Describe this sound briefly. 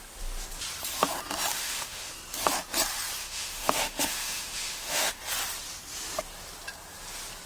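Kitchen knife chopping sturgeon into chunks on a wooden cutting board.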